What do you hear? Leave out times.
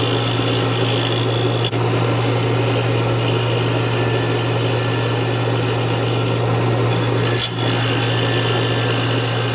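Scroll saw running steadily with a constant low hum, its fine blade cutting a small wooden block in a rasping saw noise that comes and goes in spells as the piece is fed and turned.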